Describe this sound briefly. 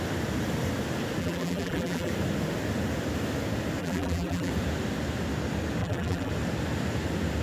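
Steady low roar of big ocean surf breaking over rocks, with no single crash standing out.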